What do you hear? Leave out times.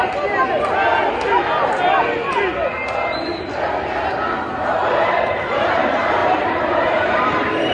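A crowd of many voices shouting together, with some long, held high-pitched calls rising above it.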